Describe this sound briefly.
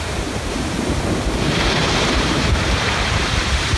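Small ocean waves breaking and washing up a sandy beach.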